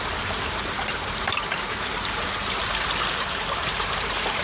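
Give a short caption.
Pond water rushing steadily into the mouth of a freshly unclogged culvert, draining the pond. A few short sharp clicks sound now and then over the flow.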